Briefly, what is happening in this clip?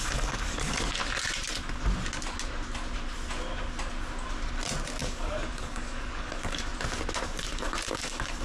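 Paper shipping labels being handled and shuffled between the fingers: scattered crinkles and sharp clicks.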